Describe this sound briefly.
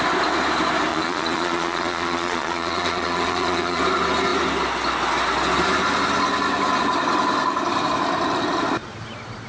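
Engines and exhausts of vintage custom pickup trucks running as they drive slowly past one after another, with a steady low engine note.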